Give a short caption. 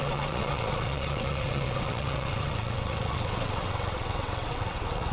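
Motorcycle engine running steadily while riding, with road and wind noise.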